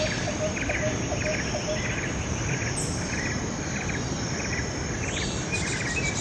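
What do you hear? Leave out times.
Steady rush of a mountain stream running over rocks.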